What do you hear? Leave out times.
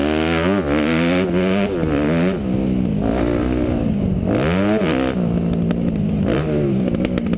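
Dirt bike engine ridden hard on a motocross track, revving up and dropping back over and over as the throttle is worked, with scattered knocks from the bumpy ride.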